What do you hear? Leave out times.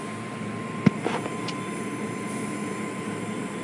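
Automatic car wash running, heard from inside the car: a steady rumble and hiss of water spray, spinning cloth wash curtains and machinery.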